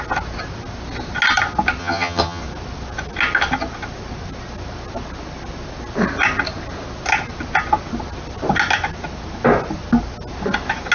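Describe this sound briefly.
Irregular metallic clicks and clinks from hand tools and hardware as the nuts holding the fuel pump onto a 1500cc air-cooled VW engine are tightened down.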